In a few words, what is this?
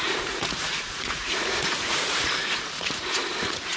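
footsteps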